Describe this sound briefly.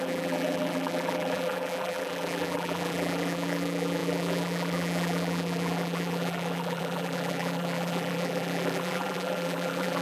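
Ford Focus ST's turbocharged 2.5-litre five-cylinder engine running on a rolling road through a de-catted full Mongoose exhaust, its note climbing slowly and steadily.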